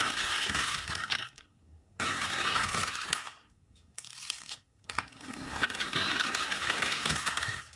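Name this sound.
toy car motor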